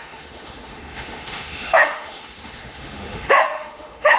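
Dog barking three short, sharp barks, the last two closer together.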